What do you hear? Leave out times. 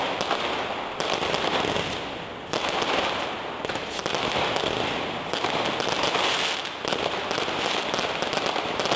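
Fireworks display firing continuously: a dense volley of launches, bangs and crackling bursts.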